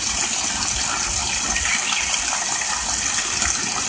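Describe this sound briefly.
Water pouring steadily from a pipe outlet and splashing onto rocks and into a shallow pool: an even, unbroken splashing hiss with no let-up.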